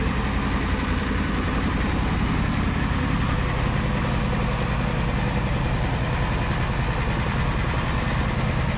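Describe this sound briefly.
Turbocharged 7.3-litre IDI diesel of a 1992 Ford F-Super Duty service truck running steadily at low speed in low-range four-wheel drive.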